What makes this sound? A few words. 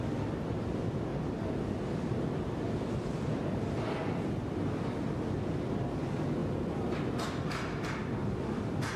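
escalator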